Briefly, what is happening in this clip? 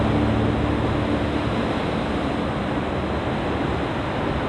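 Steady rushing of a fast mountain river running white over rocks.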